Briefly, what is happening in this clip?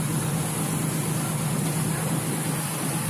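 Steady low drone of a passenger ship's diesel engines, heard on deck while the ship is underway, with a steady high hiss over it.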